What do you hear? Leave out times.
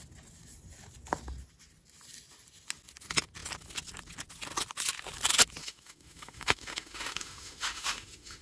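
Small cardboard toy box being torn open by hand.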